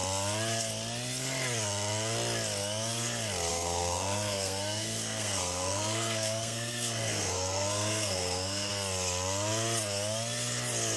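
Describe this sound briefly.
Petrol brush cutter running under load as it cuts tall grass.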